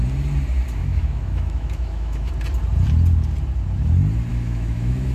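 Heavy diesel truck engine revving under load on a steep climb, its pitch rising and falling in surges, twice in a long arch. A truck being towed up the hill after stalling on the grade.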